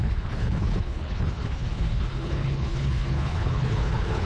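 Wind buffeting the microphone over a boat's motor running underway, a steady low rumble. Faint steady tones, some sliding upward, come in about halfway through.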